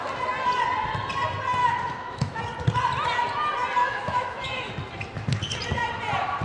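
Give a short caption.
Live court sound of an indoor netball game: shoes squeaking on the court floor and players calling to each other over a murmuring crowd.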